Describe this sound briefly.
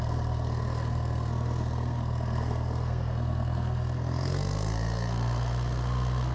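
Oliver 1250 (Fiat 415) tractor engine running steadily while the tractor is driven at low speed in its lowest gears.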